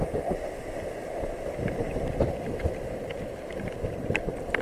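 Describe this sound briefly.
Waterfall water rushing steadily close by, with a few sharp clicks and knocks over it.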